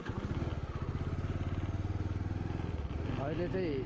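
Motorcycle engine running steadily while riding, with fast, even firing pulses. A person's voice comes in briefly near the end.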